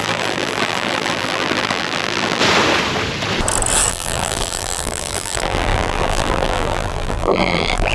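Surf washing on the shore with wind. About three and a half seconds in, wind rumbles on a chest-mounted camera's microphone while a large saltwater spinning reel is cranked with a rasping whir, fighting a hooked fish, with a brief louder sound near the end.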